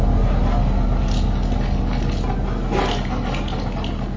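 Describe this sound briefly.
Deep drone of a dance performance's sound score.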